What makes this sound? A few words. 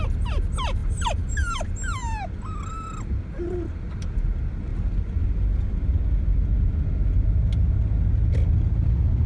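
dog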